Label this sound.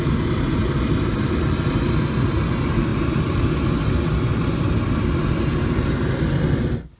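balloon burner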